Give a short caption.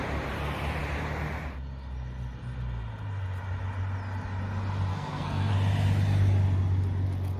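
Road traffic: cars passing on the street.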